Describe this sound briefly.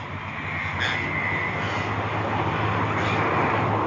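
A flock of rose-ringed parakeets calling over a steady rushing background noise.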